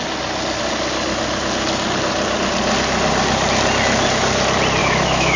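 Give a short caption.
A car passes slowly along a snow-covered street.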